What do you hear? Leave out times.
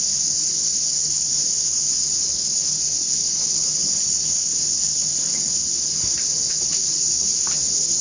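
Steady, high-pitched drone of an insect chorus, unbroken throughout.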